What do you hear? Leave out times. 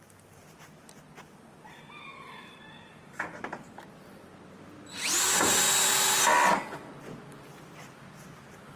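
Cordless drill driving two self-tapping metal roofing screws with rubber washers into a corrugated galvanized steel sheet.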